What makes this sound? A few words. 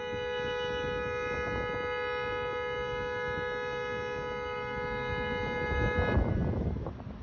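car horn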